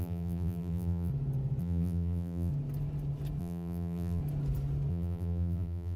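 Car engine droning steadily in a low gear, heard from inside the cabin, with light clicking rattles throughout; the engine note drops lower about five and a half seconds in.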